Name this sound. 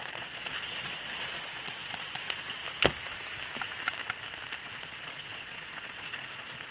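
outdoor ambience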